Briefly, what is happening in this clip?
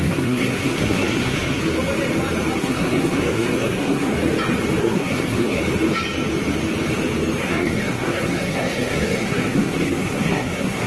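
Steady, loud din of heavy machinery in a leaf-spring factory hall, with a constant low hum running under it.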